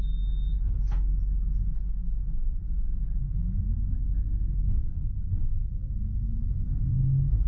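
Tram running on its track, heard from the driver's cab: a steady low rumble, with the traction motors' whine rising in pitch about three and a half seconds in and again near the end as it picks up speed. A short high beep and a single click come about half a second in.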